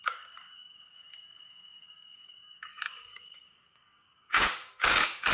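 Cordless impact wrench hammering in three short bursts near the end, loosening the clutch centre nut on a Yamaha Vega ZR engine. A few light metal clicks come before it.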